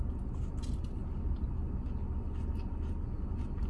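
Steady low hum of a car at idle, heard inside the cabin, with light clicks and rustles of food being handled and chewed.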